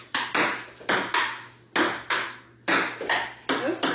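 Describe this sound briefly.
Table tennis ball clicking off paddles and the tabletop: a quick, quickening run of light bounces first.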